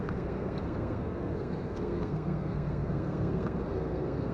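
Steady road and wind noise from a moving ride, with a motor vehicle's engine faintly heard through the middle.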